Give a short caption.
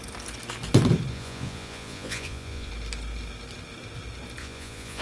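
Small handling noises at a desk: paper rustling and light clicks and taps as things are moved.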